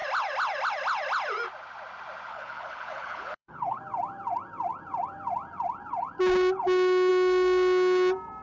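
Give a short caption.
Several fire engine sirens sounding together, their slow wails, fast yelps and two-note high-low tones overlapping.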